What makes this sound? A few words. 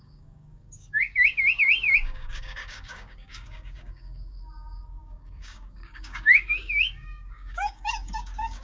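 dog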